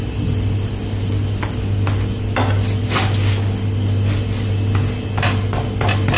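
Spatula scraping and tapping on a nonstick dosa tawa in a string of short strokes as a masala dosa is folded and pressed flat, over a faint sizzle and a low steady hum.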